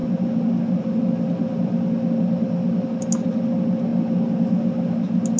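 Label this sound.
computer mouse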